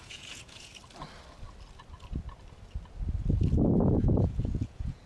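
Pine branches and dry twigs of a hanging basket rustling as it is hung on a post, followed about three seconds in by a loud, low, uneven rumble of wind buffeting the microphone.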